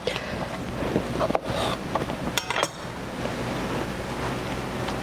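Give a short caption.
A steady hiss throughout, with a few light taps and clinks from pieces of canned artichoke being set by hand on a parchment-lined metal baking sheet.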